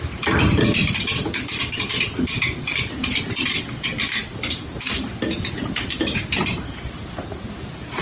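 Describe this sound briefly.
Etching press being cranked, the bed carrying the plate and felt blankets under the roller.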